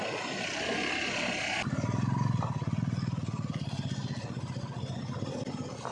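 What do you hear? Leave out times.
Motorcycle engine running at low revs.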